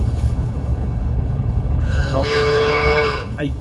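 A young calf bawling once: a single long, high-pitched moo lasting just over a second, starting about two seconds in, over a steady low rumble.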